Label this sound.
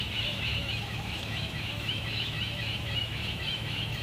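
birds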